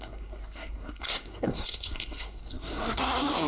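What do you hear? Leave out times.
Close-miked eating of black-bean fire noodles: several long noisy slurps of noodles drawn into the mouth.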